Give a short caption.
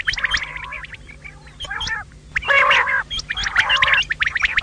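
Quails calling: a dense run of quick, repeated chattering calls.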